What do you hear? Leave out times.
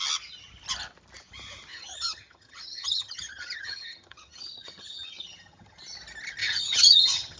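A feeding flock of rainbow and scaly-breasted lorikeets chattering and screeching without pause.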